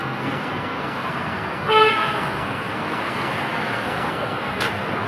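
Light street traffic with a vehicle horn honking once, briefly, about one and a half seconds in, and a short louder rumble of a passing vehicle near the end.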